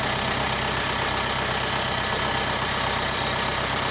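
Kubota M60 tractor's diesel engine idling steadily.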